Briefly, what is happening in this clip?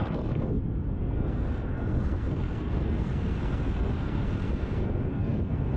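Wind buffeting the microphone of a camera held up by the passenger on a moving motorcycle.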